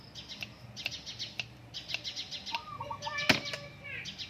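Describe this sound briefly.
Small birds chirping over and over.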